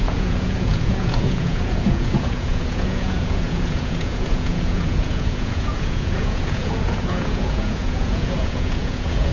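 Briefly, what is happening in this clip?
Steady rain falling on a street, with scattered drops ticking.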